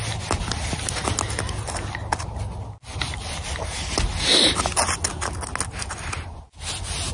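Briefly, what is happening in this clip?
Push pin pricking small holes around the top rim of a thin aluminum drink can to make a can stove: irregular light clicks and scrapes of the pin on the metal, over a low steady rumble.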